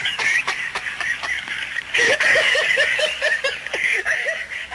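Several people laughing, with one voice breaking into a quick run of ha-ha syllables about two seconds in.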